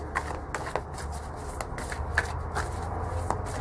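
A tarot deck being shuffled by hand: a run of soft, irregular card clicks and rustles.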